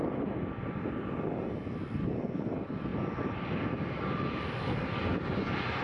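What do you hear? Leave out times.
Airbus A320-200 jet airliner on final approach, flying low overhead with its gear down.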